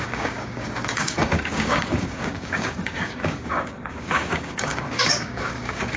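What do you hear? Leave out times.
A dog playing with a plush toy on a bed: short vocal noises scattered through the play, amid rustling of the bedding and soft knocks.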